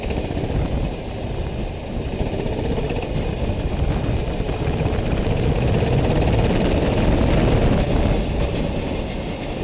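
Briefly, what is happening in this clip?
Go-kart engine idling.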